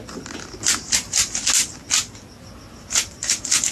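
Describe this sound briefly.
Plastic Rubik's cube being twisted by hand.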